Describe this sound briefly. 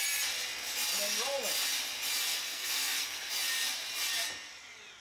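DeWalt DCS361 cordless 7-1/4-inch sliding compound miter saw cutting through PVC pipe as the pipe is rolled against the spinning blade.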